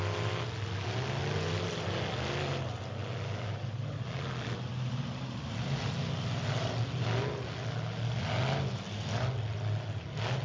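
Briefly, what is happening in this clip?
Several demolition derby cars' engines running and revving hard together, rising and falling.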